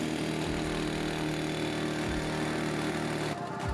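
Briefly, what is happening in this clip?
Small engine of a child-sized Shelby Cobra replica car running at a steady, high speed as the car spins in circles, kicking up tyre smoke. The pitch holds steady.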